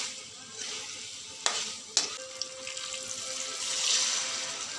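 Chicken and sauce sizzling in a hot wok, with three sharp knocks of a metal spatula against the pan in the first half. About three and a half seconds in, water is poured into the hot wok and the sizzle swells to a loud hiss that slowly dies down.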